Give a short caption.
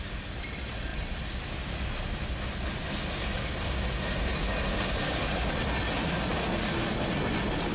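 Freight cars of a manifest train rolling past.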